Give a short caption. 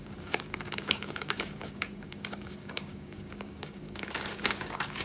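Large sheet of origami paper crinkling and rustling as hands fold it and press creases flat on a wooden tabletop: faint, irregular crackles and swishes.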